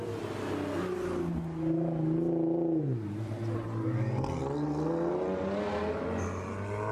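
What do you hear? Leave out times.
Sports car engines accelerating hard one after another, each climbing in pitch and dropping back at a gear change.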